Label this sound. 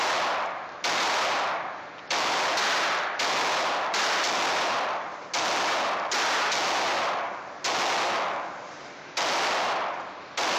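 pistol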